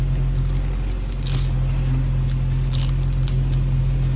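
Fingers handling a plastic moisturizer tube at its cap, making a few short scratchy rustles and clicks, over a steady low hum.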